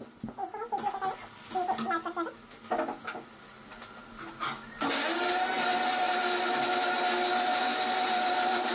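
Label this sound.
mixer grinder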